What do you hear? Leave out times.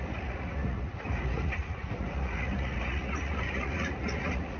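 Skid-steer loader's diesel engine running steadily as it works its raised bucket of sand over a dump truck bed.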